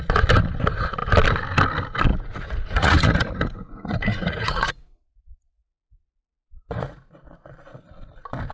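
Leaves and branches rustling and scraping right against the camera's microphone as it pushes through dense undergrowth, with twigs crackling. It breaks off for about two seconds past the middle, then resumes in scattered crackles.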